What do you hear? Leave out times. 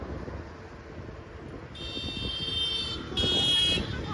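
Road traffic with engines rumbling and vehicle horns honking again and again, several horns overlapping in short blasts.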